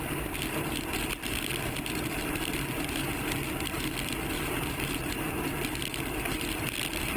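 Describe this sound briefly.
Steady wind buffeting the microphone of a camera on a moving road bike, with tyre and road noise.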